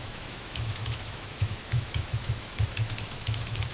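Computer keyboard typing: irregular keystrokes, several a second, each a dull thump with a faint click.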